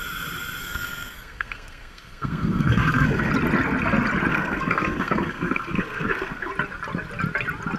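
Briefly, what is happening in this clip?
Scuba regulator breathing heard underwater.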